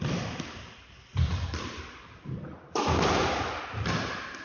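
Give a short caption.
Squash rally.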